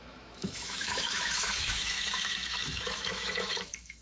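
Cold water poured from a plastic bowl into the stainless steel inner pot of an Instant Pot, over dry steel-cut oats: a steady pour that starts about half a second in and stops near the end.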